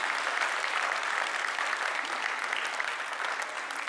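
Audience applauding, many hands clapping at once, the clapping gradually dying down.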